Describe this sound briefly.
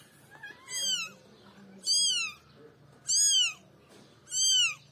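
A newborn tabby kitten mewing over and over.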